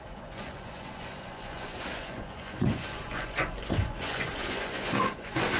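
Clothes being handled close to the phone's microphone: fabric rustling that grows louder, with a few sharp knocks from about the middle onward.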